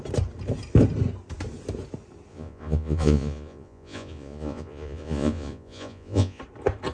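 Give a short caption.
Sulcata tortoise's shell rubbing and scraping against a plywood wall in irregular strokes, with a few sharper knocks.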